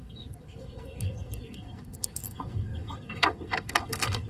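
Chickens clucking in the background, with a cluster of sharp metallic clicks near the end as a bolt is fitted by hand and handled with a socket tool.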